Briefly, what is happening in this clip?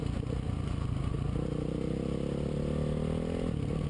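Dirt bike engine running under load on a rocky trail, its pitch rising and falling as the throttle is worked.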